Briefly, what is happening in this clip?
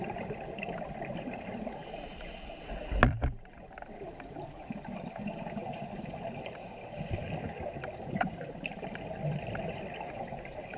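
Scuba regulator breathing heard underwater.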